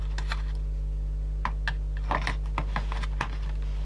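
Scattered small clicks and short scrapes of hands working on a Sanyo M-G95 cassette Walkman and its parts, over a steady low hum.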